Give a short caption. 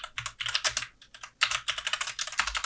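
Fast typing on a computer keyboard.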